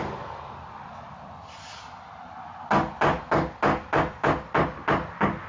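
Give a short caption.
Hammer blows on the wooden porch bottom rail.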